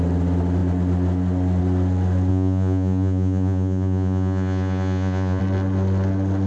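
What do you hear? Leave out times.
Turboprop engine and propeller of a small aircraft, heard from inside the cabin on the takeoff run.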